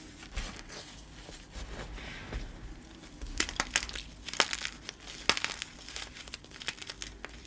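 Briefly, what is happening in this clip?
Dyed gym chalk pieces and reformed chalk blocks being crushed by hand, with irregular crunches, sharp cracks and crumbling between the fingers.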